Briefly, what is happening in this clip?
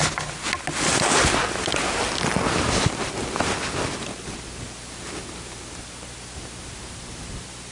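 Springfield Trapdoor Model 1884 .45-70 rifle.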